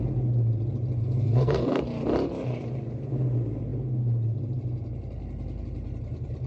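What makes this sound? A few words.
truck exhaust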